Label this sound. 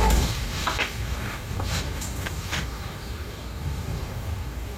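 airbrush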